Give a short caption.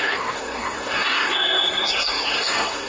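Wild birds calling over a steady outdoor background.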